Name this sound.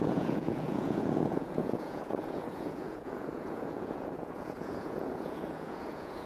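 bike tyres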